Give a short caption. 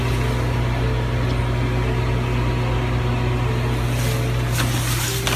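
Water-extraction machinery running.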